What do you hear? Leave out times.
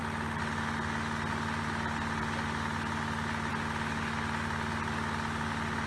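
Diesel engine of a small circular sawmill running steadily at a constant speed.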